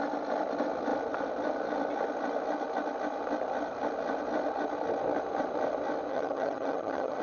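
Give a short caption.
Garden-scale model train running along its track, heard from on board.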